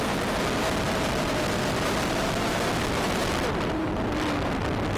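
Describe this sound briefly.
Multirotor drone's electric motors and propellers whining at a steady, slightly wavering pitch, recorded on the drone itself, with wind rushing over the microphone.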